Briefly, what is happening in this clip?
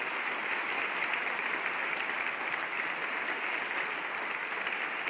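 A congregation applauding.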